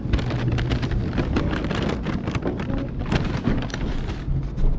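Paper takeout bag crinkling and rustling close to the microphone as it is carried and gripped at the top: an irregular run of crackles.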